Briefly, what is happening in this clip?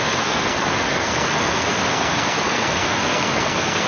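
Steady heavy rain pouring down.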